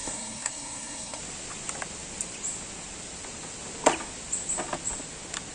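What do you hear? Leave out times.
Portable gas camping stove being handled and packed into its hard plastic carrying case: scattered light clicks and clacks.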